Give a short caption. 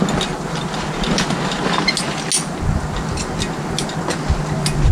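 Climbing hardware, carabiners and quickdraws, clinking and scraping in light, irregular clicks.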